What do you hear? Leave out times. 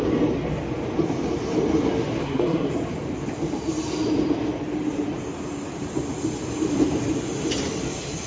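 Ex-Tokyo Metro 6000-series electric commuter train (KRL TM 6018) passing close by, its wheels rumbling steadily on the rails with scattered sharp clacks over rail joints.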